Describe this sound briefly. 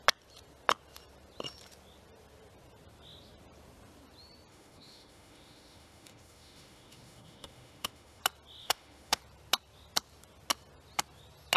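Carving axe hewing a wooden spoon blank held upright on a chopping stump.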